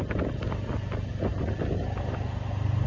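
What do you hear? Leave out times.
Kubota Sidekick utility vehicle driving over rough pasture: a steady low engine drone that swells and eases, with frequent rattles and knocks from the bumps.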